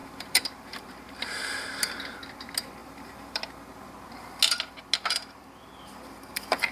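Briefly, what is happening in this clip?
Hand tools working on engine parts.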